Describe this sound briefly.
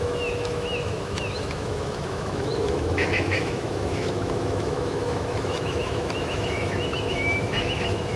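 Wild birds calling in short scattered calls, with ducks quacking among them, faint against a steady outdoor background.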